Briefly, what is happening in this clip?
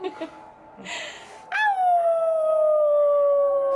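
Dog howling.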